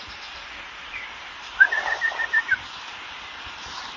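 A bird calling faintly: one quick run of about seven short, even notes about two seconds in, with a couple of single chirps before it.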